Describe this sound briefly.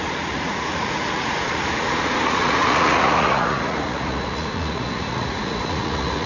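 Red Tatra KT4 articulated tram passing close by on its rails, running gear rumbling.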